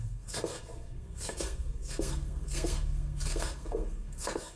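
Kitchen knife chopping long green peppers finely on a wooden cutting board: a steady run of quick knife taps, about three a second.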